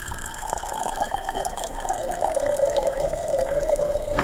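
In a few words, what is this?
water dispenser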